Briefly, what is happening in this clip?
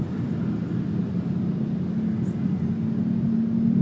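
Steady low background rumble.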